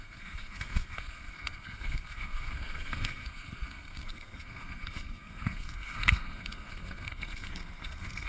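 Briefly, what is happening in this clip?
Mountain bike, ridden without a chain, running fast down a dirt trail: a steady rush of tyres and air with irregular clattering knocks from the bike hitting bumps.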